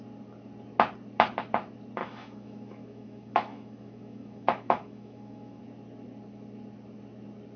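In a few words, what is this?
jar and spoon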